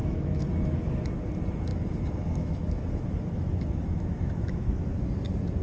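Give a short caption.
Steady low outdoor rumble, with a few faint, scattered ticks.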